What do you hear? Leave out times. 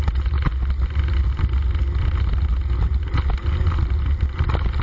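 Steady low rumble of wind and ride vibration on a bike-mounted camera's microphone as a bicycle rolls over a rough dirt trail, with frequent small rattles and knocks from the bike over the bumps.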